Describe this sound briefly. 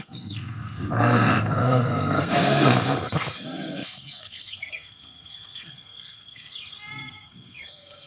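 Free-ranging Indian street dogs growling at each other in an angry confrontation, in a run of short bursts.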